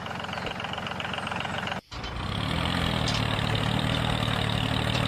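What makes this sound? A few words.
tractor engine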